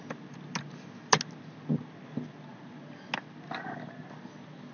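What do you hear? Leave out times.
Typing on a computer keyboard.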